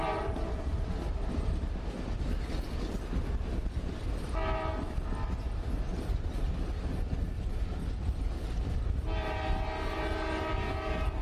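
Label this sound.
train horn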